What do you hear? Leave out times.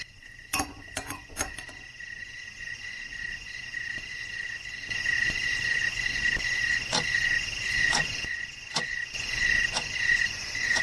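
Night ambience of chirping crickets or frogs.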